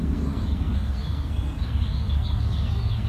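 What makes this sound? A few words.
birds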